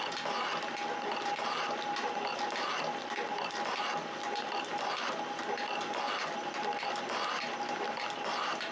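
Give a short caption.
Metal shaper running and cutting steel.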